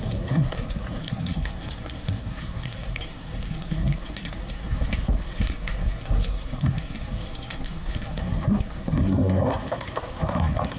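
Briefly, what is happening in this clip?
Underwater handling noise from a camera mounted on a speargun: scattered sharp clicks and muffled knocks.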